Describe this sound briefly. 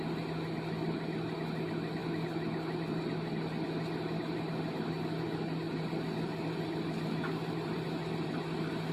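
Heavy diesel engine idling steadily: an even, unchanging low hum.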